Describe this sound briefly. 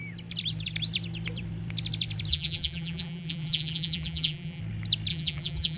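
Bar-winged prinia (ciblek) singing.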